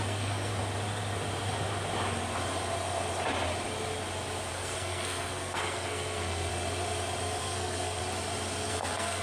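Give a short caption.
Hitachi Zaxis excavator's diesel engine running steadily, with a higher whine over it and a few sharp knocks scattered through, from the machine working at logs.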